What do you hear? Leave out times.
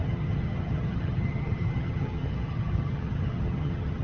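New York City subway train running on the track, a loud steady rumble of wheels and motors, with a faint high whine coming and going.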